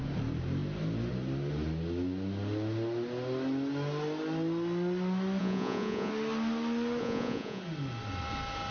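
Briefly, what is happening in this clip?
Triumph Tiger 1050's inline three-cylinder engine on a roller dyno making a full-throttle pull.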